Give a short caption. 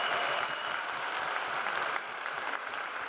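Audience applauding in a hall.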